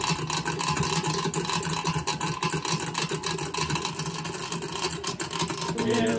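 Märklin 4137 toy live-steam engine running with a drive model hooked up to it: fast, irregular light ticking and clattering.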